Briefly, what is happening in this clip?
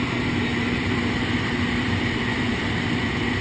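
Small jump plane's engine running steadily in flight, heard from inside the cabin as a constant drone with a low hum and rushing air noise.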